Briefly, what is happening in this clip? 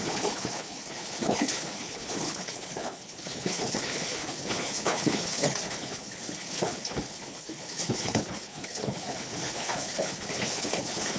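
Hailstones pelting the window glass and the ground with the hiss of heavy rain.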